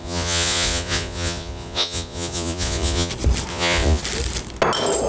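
A knife slitting the plastic film on a package of ground meat, the film crinkling and crackling with many irregular sharp clicks, and a louder snap near the end.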